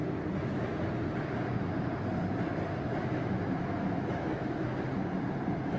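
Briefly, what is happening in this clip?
Rotem-built K-Train electric multiple unit pulling out of an underground station, its carriages running past close by with a steady, loud noise of wheels on rail.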